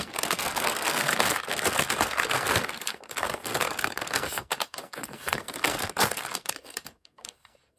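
Clear plastic packaging bag crinkling and rustling as it is handled and opened and parts are pulled out of it. The crinkling stops about seven seconds in.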